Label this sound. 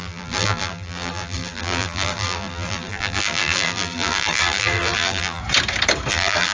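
computer case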